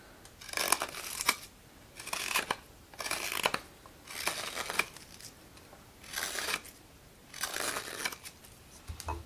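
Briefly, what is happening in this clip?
Hook knife slicing shavings out of the bowl of a green walnut ladle.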